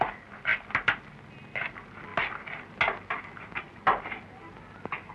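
Dishes and utensils clinking and knocking as food is served and handled at the table: a string of separate short, sharp sounds at irregular intervals.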